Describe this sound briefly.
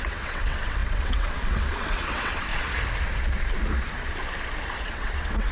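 Sea surf and water splashing and rushing along the hull of an open canoe being paddled through breaking waves, with wind buffeting the microphone as a low rumble.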